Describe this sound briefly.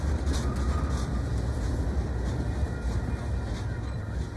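Freight train boxcars rolling past at close range: a steady low rumble of steel wheels on the rails, with scattered clicks and clanks from wheels and couplers.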